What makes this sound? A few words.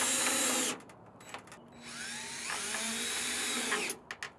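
cordless drill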